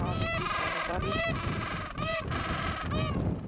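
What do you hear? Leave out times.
Gentoo penguins braying.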